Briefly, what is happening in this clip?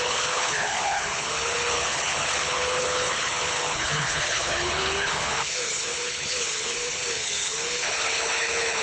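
Electric die grinder with a carving burr running against cedar wood, its motor whine wavering in pitch as the bit is pressed in and eased off. The sound changes abruptly a few times where clips are joined.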